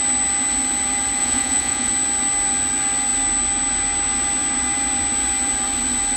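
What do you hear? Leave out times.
Rexroth Indramat MHD093A-058-PG1-AA permanent-magnet servo motor running on test: a steady electrical whine and hum.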